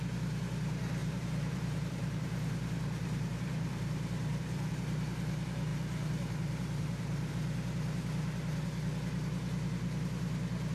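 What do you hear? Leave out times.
The engine of a restored WWII M1A1 Ward LaFrance wrecker truck idling steadily, with an even low hum that does not change.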